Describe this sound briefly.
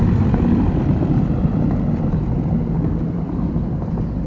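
A passing vehicle.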